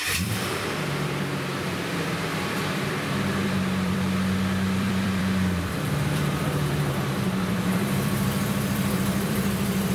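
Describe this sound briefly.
Ford Excursion's 6.8-litre Triton V10.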